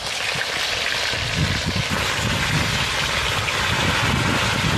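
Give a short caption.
Pieces of bhetki fish frying in hot oil.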